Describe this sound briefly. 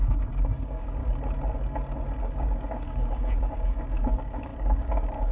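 Steady low rumble of wind and rolling vibration picked up by a bike-mounted action camera as the bike rides over a dry grass and dirt trail.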